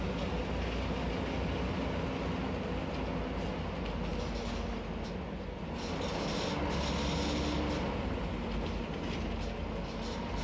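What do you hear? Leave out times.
Ride noise inside a Mercedes-Benz O500UA articulated city bus with a Caio Mondego HA body: the engine runs with its pitch rising and falling, under steady road noise and rattling from the body.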